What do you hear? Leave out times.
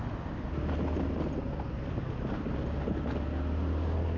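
Motor scooter under way.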